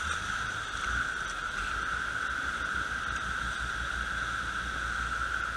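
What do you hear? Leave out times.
Speedboat engine running steadily, a low rumble with a constant higher whine.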